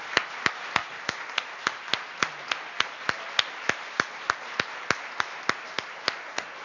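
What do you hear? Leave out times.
Audience applause.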